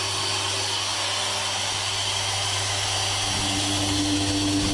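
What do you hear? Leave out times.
Makita random orbital (eccentric) sander running steadily against a painted timber sash window frame, smoothing off paint residue.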